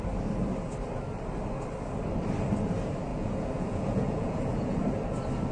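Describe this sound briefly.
Tyne and Wear Metro train running, heard from inside the carriage: a steady low rumble of wheels on rails.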